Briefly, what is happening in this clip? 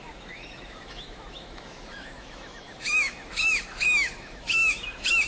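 Rainforest bird chorus of mixed chirps and calls.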